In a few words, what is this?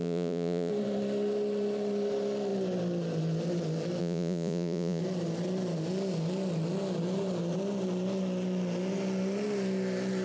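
diesel truck engine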